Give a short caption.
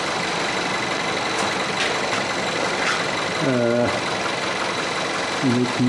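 VW Golf Mk VII 1.4 TSI turbocharged four-cylinder petrol engine idling.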